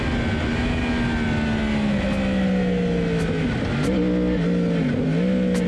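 Racing superbike engine heard from on the bike, its pitch sliding steadily down as the rider brakes hard from about 125 mph. It then goes through quick downshifts, the revs jumping up with each one, before settling at a steady pitch in second gear. Heavy wind rush runs underneath.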